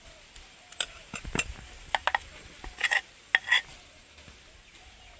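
A spoon clinking and tapping against batter bowls and the aluminium cake tin as cake batter is spooned into the tin in alternating dollops: a string of light, sharp clinks, bunched in the first two-thirds.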